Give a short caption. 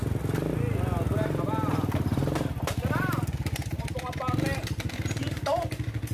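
Small step-through underbone motorcycle engine running as the bike pulls away with two aboard, with voices over it.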